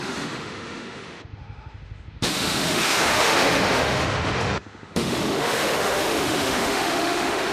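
Nour cruise missile's rocket booster firing at launch: a loud, steady rushing roar. It fades about a second in, then cuts back in abruptly at full strength about two and a half and again about four and a half seconds in.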